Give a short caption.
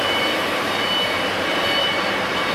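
Steady, loud mechanical running noise from machinery.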